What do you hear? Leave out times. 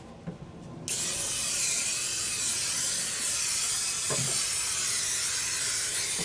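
Aerosol spray adhesive can spraying in two long steady bursts.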